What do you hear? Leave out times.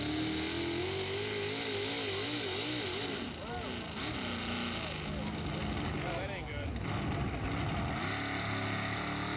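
Modified four-wheel-drive pickup truck engines running at high revs under full load while dragging a pulling sled. The pitch climbs as the first truck gets going.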